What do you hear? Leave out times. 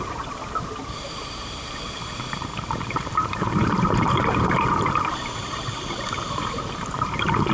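A scuba diver breathing underwater through a regulator.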